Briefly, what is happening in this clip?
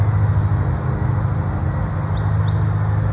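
A steady low mechanical hum.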